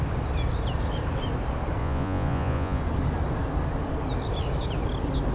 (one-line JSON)
{"title": "Poznan, Piatkowo district, Magpie", "date": "2010-05-29 05:00:00", "description": "a frantic magpie jumping around in sbs garden and greenhouse. recorded early around 5 in the morning", "latitude": "52.46", "longitude": "16.93", "timezone": "Europe/Berlin"}